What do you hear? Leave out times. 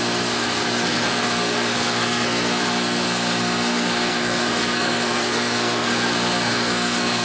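Meadows hammer mill running steadily, its electric motor and rotor giving a constant hum with several held tones over a broad rushing noise.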